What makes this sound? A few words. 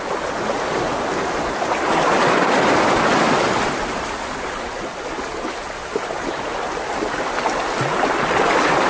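waves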